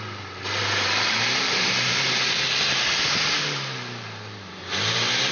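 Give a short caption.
Off-road buggy's engine revved hard again and again as it claws through a deep mud hole with its wheels spinning. The revs rise and fall in about four long surges.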